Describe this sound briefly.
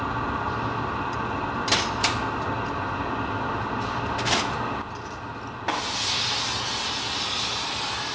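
Steady hum and roar of glass-workshop machinery, broken by a few brief clinks and scrapes of steel tools on the hot glass.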